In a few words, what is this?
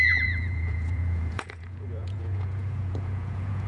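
call and crack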